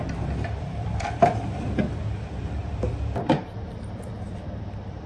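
Light clicks and taps of a small plastic baby bottle and its yellow cap ring being handled on a wooden table, about six in the first three and a half seconds. A low hum underneath stops about three and a half seconds in.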